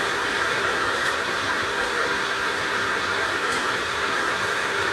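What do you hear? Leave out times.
Steady whirring hiss of a cooling fan on a diode laser engraver with the machine idle and the laser not yet firing, with a few faint ticks.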